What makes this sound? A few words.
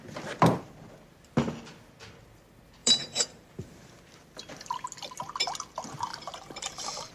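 liquid pouring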